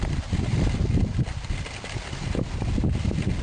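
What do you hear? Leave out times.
Wind buffeting the microphone as the skier holding the camera moves downhill, with skis scraping and hissing on packed snow. The rumble is loud and uneven, with frequent short scrapes.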